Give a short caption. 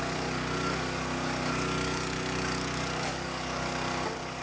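Small gas engine of a Cub Cadet hydraulic log splitter running steadily, its note shifting several times as logs are split under load.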